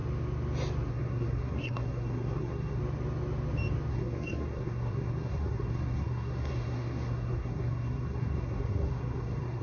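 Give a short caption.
Steady low hum from the car.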